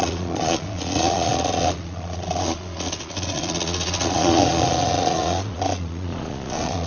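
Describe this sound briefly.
Dirt bike engine revving in short bursts, its pitch rising and falling again and again as the bike climbs over river boulders under varying throttle.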